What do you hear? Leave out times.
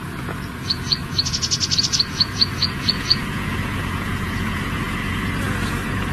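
Wild birds calling in the savanna.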